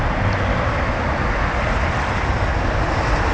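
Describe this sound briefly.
Steady road traffic noise from passing cars, with wind on the microphone. A thin, higher hiss comes and goes several times.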